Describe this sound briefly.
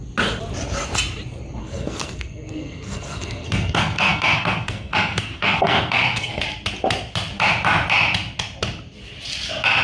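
Cleaver chopping raw pig liver on a thick round wooden chopping block.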